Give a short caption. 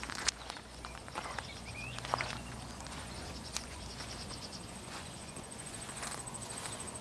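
Crickets chirping in the grass, a steady rapid high trill.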